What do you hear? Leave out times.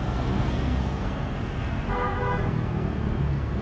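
Road traffic passing close by: a steady mix of vehicle engines and tyres.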